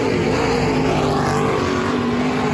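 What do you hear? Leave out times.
Several dirt late model race cars' V8 engines running laps on a dirt oval, their pitch rising and falling as they circle the track and pass.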